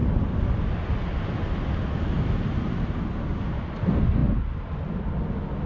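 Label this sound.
wind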